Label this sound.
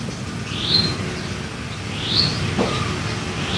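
bird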